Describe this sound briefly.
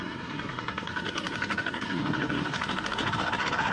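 Single-cylinder diesel engine of a two-wheel walking tractor chugging steadily while it pulls a trailer loaded with rice sacks.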